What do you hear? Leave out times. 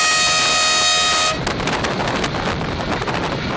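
Car horn: two short toots.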